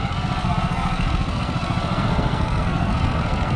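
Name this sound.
motorcycle engine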